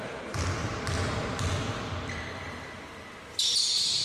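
A basketball dribbled three times on the gym's hardwood floor, about half a second apart, as a free-throw shooter readies his shot; the bounces echo in the large hall. Near the end a louder, hissy background noise with high steady tones suddenly cuts in.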